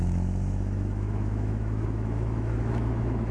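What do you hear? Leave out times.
Audi A4 3.0 V6 on its stock exhaust, miked right at the tailpipe.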